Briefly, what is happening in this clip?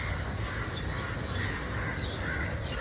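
Outdoor ambience of birds calling, short scattered calls throughout, over a steady low background rumble.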